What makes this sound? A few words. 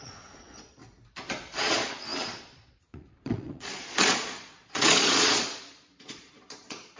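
power driver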